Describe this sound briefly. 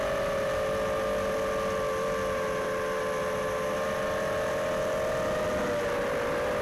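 FPV quadcopter's brushless motors and propellers whining loudly, recorded by the action camera on the drone itself: several close steady tones beating against each other over a hiss of prop wash.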